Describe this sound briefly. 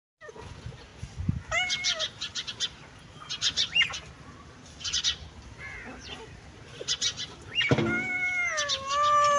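A domestic cat meowing several times, each meow a drawn-out call that rises and falls in pitch.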